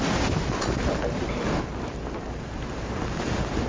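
Bible pages being turned: paper rustling with a few light ticks in the first second or so, growing quieter after about two seconds.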